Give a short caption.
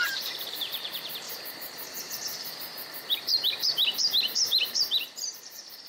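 Songbirds singing.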